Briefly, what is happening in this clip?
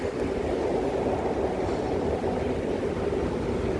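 Steady, even mechanical noise of a metro station concourse, a constant hum of machinery and distant trains with no clear events.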